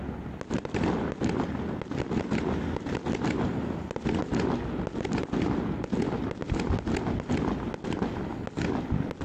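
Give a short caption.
Fireworks display.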